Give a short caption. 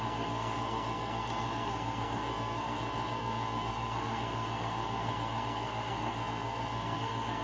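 Steady mechanical hum from a running room appliance.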